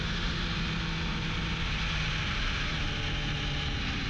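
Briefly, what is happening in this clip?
1998 Suzuki GSX-R600 SRAD's inline-four engine running at steady revs while riding, over a constant rush of wind.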